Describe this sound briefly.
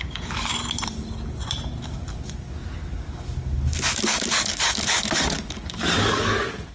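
Metal honing guide and chisel handled on a wooden workbench: scattered light clicks and taps.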